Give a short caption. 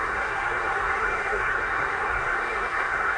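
Sound decoder in a model Siemens Vectron electric locomotive playing its standstill sound through the loco's small speaker: a steady hum and hiss with several steady high tones.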